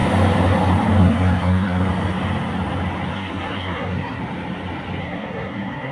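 Northern Ireland Railways CAF diesel multiple unit pulling away along the platform. Its diesel engine's low pulsing note and the wheel-on-rail noise fade steadily as it moves off, and the engine note drops away about three and a half seconds in.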